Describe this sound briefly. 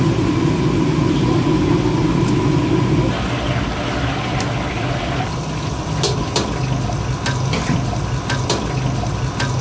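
Busy food-stall kitchen noise: a steady low hum.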